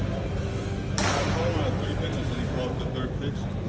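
A single sharp smack of a baseball impact about a second in, with a short echo from the large hall, over a steady low hum and faint distant voices.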